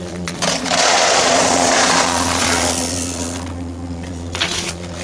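Dry feed pellets rattling and pouring in a container for about three seconds, starting about half a second in. A single sharp click follows near the end.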